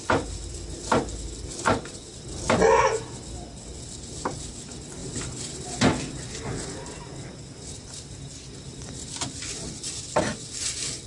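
A series of sharp knocks and clacks, about a dozen, spaced irregularly, with a couple of short brighter clatters near the start and about two and a half seconds in.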